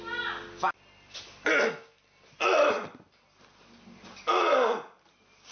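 An acoustic guitar chord rings under a trailing voice, then cuts off sharply about a second in. After that come three short, loud bursts of a person's voice with pauses between them.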